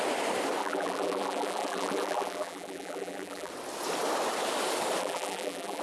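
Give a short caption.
Small waves breaking and washing up a sandy beach.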